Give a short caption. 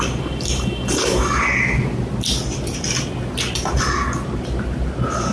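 Wet eating sounds: lip smacks, chewing and fingers scraping up the last curry gravy from a plate.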